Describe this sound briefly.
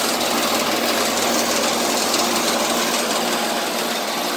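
ICP Max Performance 10 heat pump outdoor unit running, its compressor and condenser fan giving a steady mechanical hum.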